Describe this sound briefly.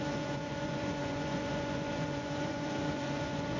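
Electric motor and propeller of a Skywalker FPV model plane heard through its onboard camera.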